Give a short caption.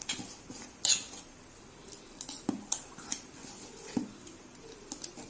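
Metal ladle stirring thin fermented rice batter in a stainless steel vessel, clinking and scraping against the sides in short, irregular clicks.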